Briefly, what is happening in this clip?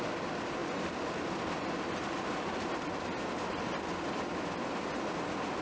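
Heavy rain pouring down in a steady, loud downpour, splashing onto a concrete patio and plastic lawn chairs.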